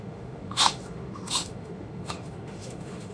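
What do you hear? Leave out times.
Crisp potato chips crunching between the teeth as they are bitten and chewed, in short, sharp, irregular crunches about a dozen times, over a steady low hum.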